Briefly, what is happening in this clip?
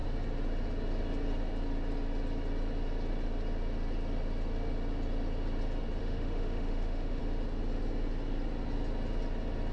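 Belarus MTZ-2022.3 tractor's diesel engine running steadily under load while cultivating a field, heard from inside the cab.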